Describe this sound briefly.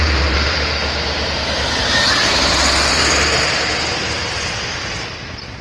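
Road traffic passing close by.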